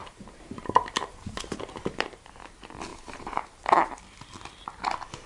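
Shiba Inu puppy chewing a plastic bottle toy: irregular crackles and crunches of the plastic under her teeth.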